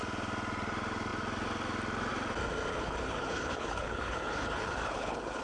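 Honda CRF250L's single-cylinder four-stroke engine running as the dual-sport bike rides along a dirt road. Its even note turns rougher and deeper about two and a half seconds in.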